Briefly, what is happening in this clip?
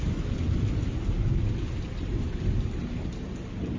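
Heavy monsoon rain falling steadily.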